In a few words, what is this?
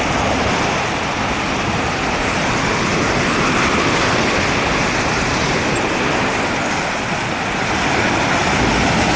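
waves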